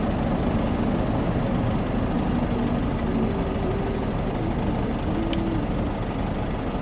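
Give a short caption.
Steady hum of a Class 458 electric multiple unit standing at the platform, its onboard equipment running while the train waits.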